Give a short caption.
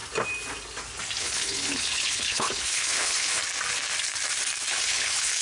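Leaf-wrapped hilsa parcels sizzling on a hot clay pan.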